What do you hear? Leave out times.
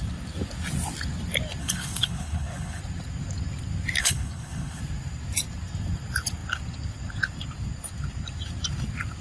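Long-tailed macaque biting into and chewing a raw cucumber close to the microphone: crisp crunching bites at irregular intervals.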